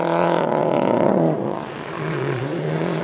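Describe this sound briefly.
Lancia Delta HF Integrale Group A rally cars' turbocharged 2.0-litre four-cylinder engines revving hard as they drive past. The pitch climbs through the gears and drops back at each shift or lift, over several passes.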